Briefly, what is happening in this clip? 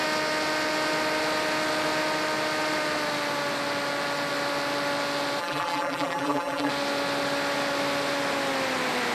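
Onboard an FX-61 flying wing.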